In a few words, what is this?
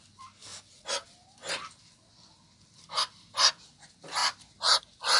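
muscovy duck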